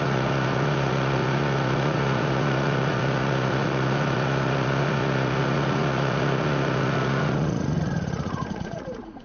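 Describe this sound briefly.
Honda EU2200i inverter generator's single-cylinder engine, running on propane, pull-started.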